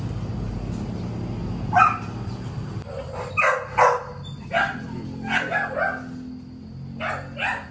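Large bully-type dog barking in short, sharp barks, about eight of them from about one and a half seconds in, several in quick pairs.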